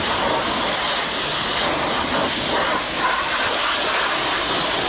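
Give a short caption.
Steady rushing noise of a CFMOTO 1000 quad bike ridden at speed: wind on the microphone over engine and tyre noise.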